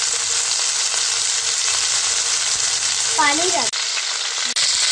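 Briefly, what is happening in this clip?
Parboiled fish pieces frying in hot oil in a pan: a steady sizzle.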